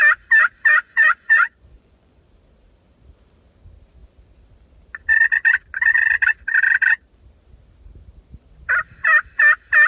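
Turkey yelping: a run of loud, evenly spaced yelps, about three a second, at the start and another near the end, with a shorter, denser burst of calls in between.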